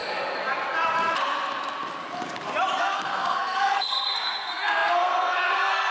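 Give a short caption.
Basketball bouncing on a wooden indoor court during play, with players' voices calling out and talking, echoing around a large gym hall.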